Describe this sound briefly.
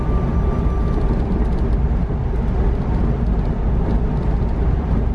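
Steady low rumble of road and engine noise inside a vehicle cabin travelling at highway speed.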